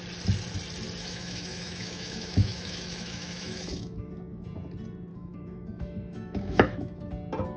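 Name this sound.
knife chopping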